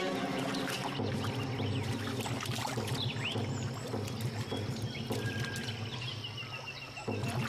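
Water splashing and sloshing in irregular bursts as two male platypuses grapple and thrash at the river's surface.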